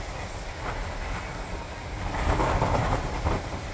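Car driving on a wet road, heard through an open side window: a steady rumble of tyres and wind noise with a few faint knocks, growing louder a little past halfway.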